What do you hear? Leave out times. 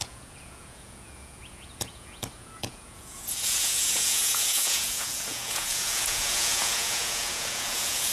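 Several sharp hammer strikes on a nail being driven into a 3S LiPo drone battery pack, with birds chirping.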